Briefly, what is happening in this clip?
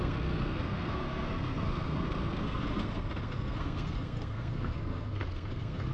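A vehicle running steadily, with a heavy low engine rumble and a rushing noise over it.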